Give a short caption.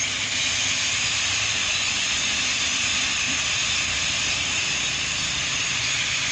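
A very large flock of European starlings passing overhead, thousands of calls merging into a steady, high-pitched chattering din.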